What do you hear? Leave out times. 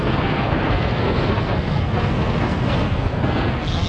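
Dirt bike ridden at speed on a motocross track, heard from a helmet camera: a steady rush of wind over the microphone covers the engine running underneath.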